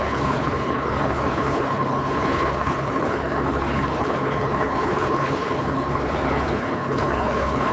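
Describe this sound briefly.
Sightseeing boat's engine running steadily under way, heard on board.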